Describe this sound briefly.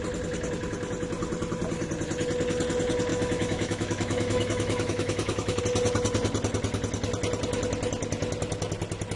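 Boat engine running steadily with the boat under way, a fast even beat.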